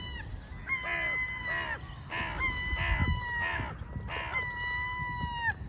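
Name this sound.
crow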